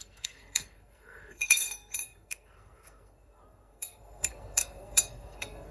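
Light clicks and clinks of copper pipe connectors and pipe being handled and knocked together: a few separate ticks, then a quick cluster. Past the middle there are more clicks over a faint steady hum.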